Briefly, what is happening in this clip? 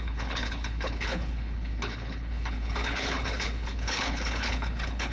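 Hydraulic excavator's diesel engine running steadily while its grapple loads logs, with several clusters of knocking and clattering as the logs are gripped and bump against each other and the truck bed.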